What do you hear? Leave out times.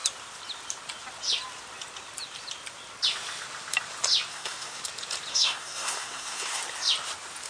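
Birds chirping.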